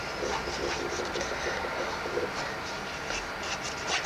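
Hands rubbing and scraping stiff card in a quick run of short strokes starting about four seconds in, as a bottom panel is glued onto a papercraft box. Before that there is only faint steady room noise.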